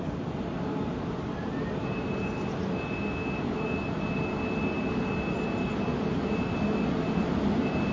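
Electric locomotive hauling a double-deck regional train approaching, its rumble growing steadily louder. A thin, steady high whine joins about a quarter of the way in.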